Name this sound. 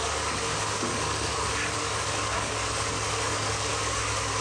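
bike rollers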